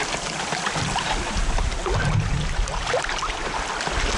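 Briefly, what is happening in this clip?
Water rushing and splashing along the hull of a Westsail 32 sailboat under sail.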